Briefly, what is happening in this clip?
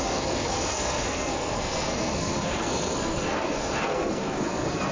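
Steady jet aircraft turbine noise, a low rumble with a thin high whine running throughout.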